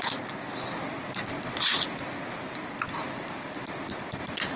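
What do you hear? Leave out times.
Computer keyboard being typed on: irregular runs of keystroke clicks with pauses between them.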